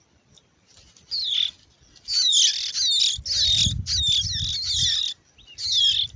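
Skylark chicks begging as the parent arrives: rapid runs of high, thin chirps that start about a second in and stop sharply near the end, with a brief break in the middle. A low rumble sits under the loudest stretch.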